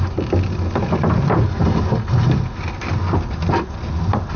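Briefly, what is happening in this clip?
Blue plastic washdown hose being tugged by hand through a boat compartment: irregular knocks, taps and rubbing as it drags.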